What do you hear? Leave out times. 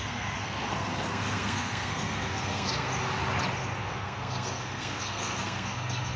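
Outdoor ambience: small birds chirping in short high notes over a steady low hum.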